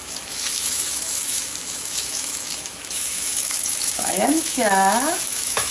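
Chicken longganisa sausages sizzling in a little oil in a frying pan as a third one is laid in. About four seconds in, a voice gives a short hum, the loudest sound here, and a sharp tap comes near the end.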